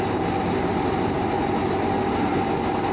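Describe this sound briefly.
Home-built miniature wheat thresher running: its small motor and spinning pulley give a steady mechanical hum and whir. The pitch and tone change abruptly a few times.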